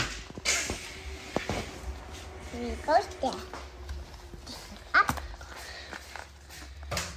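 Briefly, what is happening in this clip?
Brief children's voice sounds mixed with small handling noises: scattered taps and rustles as paper stickers are peeled and pressed onto a cardboard disc.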